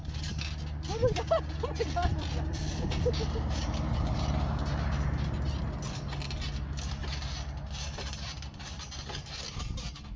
The Trampolin. Brandenburg, Kloster Lehnin
The trampolin, the pheromone slingshot.
Kloster Lehnin, Germany, 20 June 2010